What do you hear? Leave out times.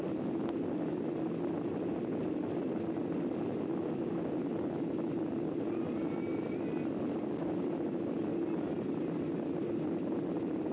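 Steady jet engine noise inside the cabin of a Boeing 737-800 moving on the ground, its CFM56 engines at low, even thrust with no spool-up.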